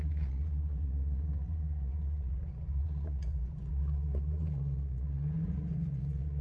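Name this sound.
vehicle engine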